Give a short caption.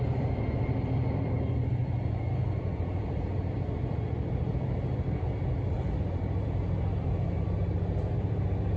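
ET122 diesel railcar heard from inside the passenger cabin, running at speed through a tunnel: a loud, steady rumble of engine, wheels and rails.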